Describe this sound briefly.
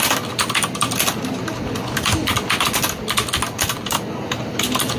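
Typing on a Logitech G610 mechanical keyboard with Cherry MX Blue switches: a fast, uneven run of sharp key clicks, the audible click of the blue switches, broken by a few short pauses.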